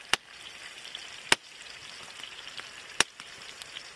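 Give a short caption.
Slices of meat frying in hot fat in a frying pan over a campfire.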